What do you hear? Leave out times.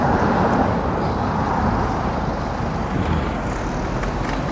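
Road traffic: cars driving past on the street alongside, a steady rush of tyre and engine noise.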